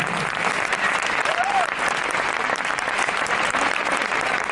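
Crowd applauding, a dense patter of many hand claps, with a single short shout about one and a half seconds in.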